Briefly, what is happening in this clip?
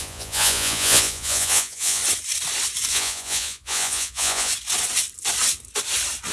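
Straw broom sweeping wooden plank stair treads, quick repeated brushing strokes of bristles scraping across the boards.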